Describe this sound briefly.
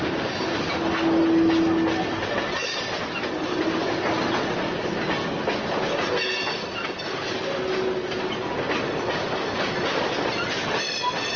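Freight cars of a Wheeling & Lake Erie train rolling past close by: a continuous rumble and clatter of steel wheels on the rails. Wheels squeal as the train takes the junction.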